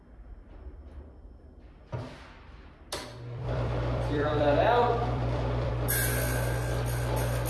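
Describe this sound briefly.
Electric piston ring gap grinder.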